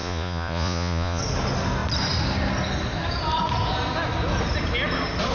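Knocks and thuds on a hardwood gym court during a volleyball game, over a steady low rumble, with other players' voices faintly in the background.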